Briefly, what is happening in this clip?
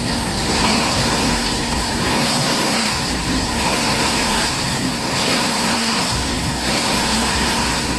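Howin FS-V800 model four-stroke V8 engine running.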